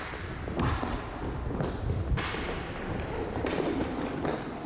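Inline hockey play: sticks and puck knocking several times, sharp clacks and thuds, over a steady rumble of skate wheels on the rink floor.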